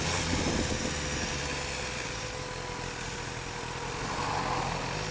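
BMW S1000R motorcycle's inline-four engine running steadily at low revs as the bike rolls slowly through traffic.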